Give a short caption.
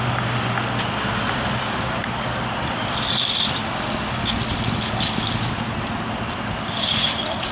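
Street background with a low vehicle hum.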